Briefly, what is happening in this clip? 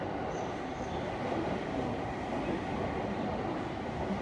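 A 285 series Sunrise Seto/Izumo electric sleeper train running through the station at speed. Its wheels on the rails make a steady rumble that does not let up.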